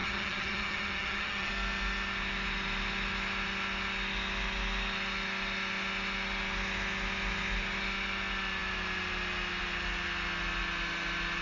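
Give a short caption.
Rotax engine and propeller of a powered parachute droning steadily in flight.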